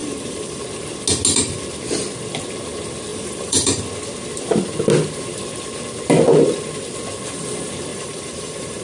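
Spice masala frying in oil in an open pressure cooker with a steady low sizzle. A long metal spatula clinks and scrapes against the pot a few times, at about one and a half, three and a half, five and six and a half seconds in.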